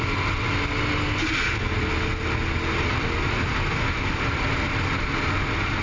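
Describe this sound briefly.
Toyota Supra's engine at full-throttle track speed, its note climbing and falling as it works through the gears, over heavy wind and road noise.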